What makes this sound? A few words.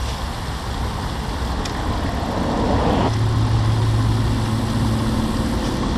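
engine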